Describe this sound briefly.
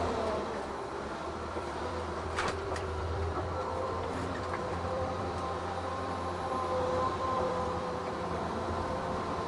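Tigercat 1075B forwarder's diesel engine running steadily, heard from inside the cab as a loud droning hum.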